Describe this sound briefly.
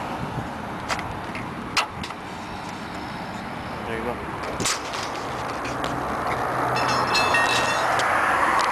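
Road traffic going by.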